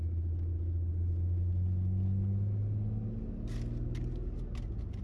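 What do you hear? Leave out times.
The freshly rebuilt engine of a 1993 BMW E34 wagon, heard from inside the cabin, pulling away on its first test drive. Its pitch climbs in three pulls.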